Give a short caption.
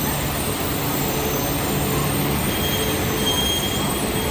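E4 series Max double-decker Shinkansen standing at the platform, giving off a steady hum over an even rushing noise.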